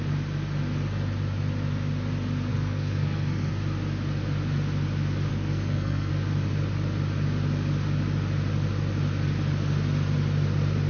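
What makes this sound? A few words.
diesel engine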